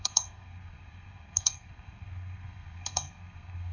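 Computer mouse clicking, faint: four quick pairs of clicks about a second and a half apart as wire points are placed in a schematic editor.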